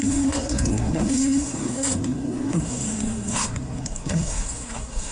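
A metal spatula scraping and tapping on flatbread on a sadj, a domed iron griddle, in a few sharp clicks. Under it runs a steady low mechanical hum that stops about three and a half seconds in.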